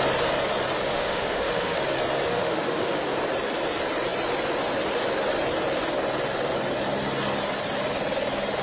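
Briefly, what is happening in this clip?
Light helicopter's turbine and rotor running steadily as it comes in to land.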